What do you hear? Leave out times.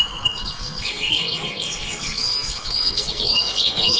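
Songbird chorus.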